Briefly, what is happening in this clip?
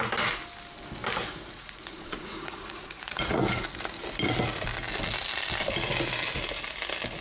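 Hot air-fried food being scraped and tipped out of a nonstick air fryer basket onto a plate: a fork and knife clink and scrape in the basket, and there is a soft sizzle from the just-cooked food. Several sharp knocks of the basket and cutlery against the plate and board stand out.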